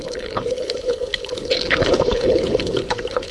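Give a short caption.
Underwater sound picked up by a camera held below the surface while snorkelling on a coral reef.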